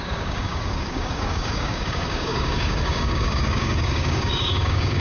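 Motor vehicle engine running close by with a steady low throb that grows louder about halfway through, amid street traffic.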